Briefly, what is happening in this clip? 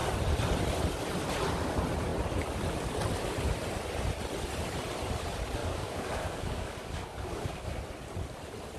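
Surf washing against the boulders of a rock jetty, with wind buffeting the microphone.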